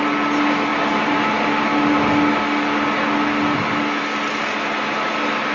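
Grabber truck's crane hydraulics running: a steady motor hum with a whine, as the grabber head is worked by remote control.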